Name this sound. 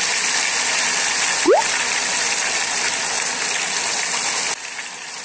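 frying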